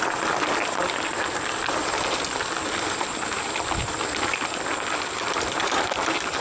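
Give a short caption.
Mountain bikes rolling over a rough dirt trail: tyres crunching on gravel with steady small clicks and rattles from the bikes.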